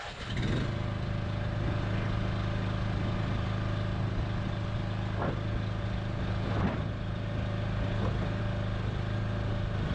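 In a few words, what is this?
diesel engine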